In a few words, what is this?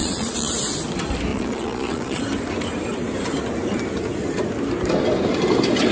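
steam locomotive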